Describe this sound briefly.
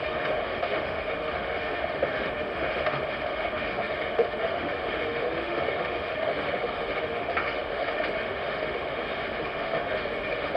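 Steady low hum and hiss of background noise with a few faint ticks.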